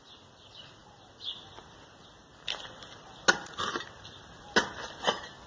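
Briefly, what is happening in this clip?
A bladed hand tool chopping into hard-packed ground to dig a small hole.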